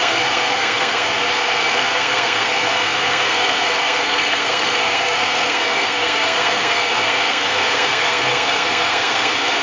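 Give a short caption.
CNC Tensilkut III's spindle running at high speed.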